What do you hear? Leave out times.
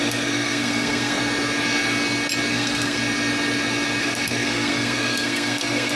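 A machine runs with a steady, even hum. Small light metallic ticks come now and then from a hand tool against the water pump's flange.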